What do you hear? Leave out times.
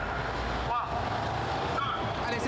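Large racecourse crowd noise swelling as the trotters set off.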